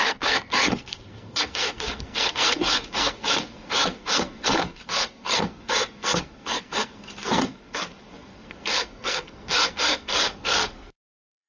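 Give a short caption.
Cordless drill driving screws through a metal door jamb shield into the wooden jamb.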